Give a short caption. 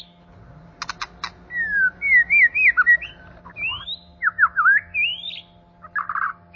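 White-rumped shama singing: a long run of short, clear whistled phrases, many built of quick rising notes, with brief pauses between phrases.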